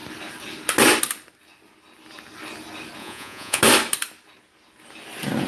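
Hand-squeezed chrome staple gun firing twice, about three seconds apart, driving staples through vinyl upholstery: two sharp snaps, each followed by a brief rattle. A softer rustle comes near the end.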